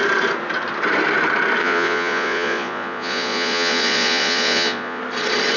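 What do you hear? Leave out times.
Wooden bowl being worked on a turning lathe: a tool scraping and cutting the spinning wood with a steady rasping hiss, in long stretches broken by several brief pauses.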